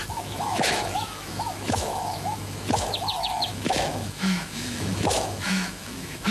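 Whip lashes landing on a person: five sharp cracks about a second apart.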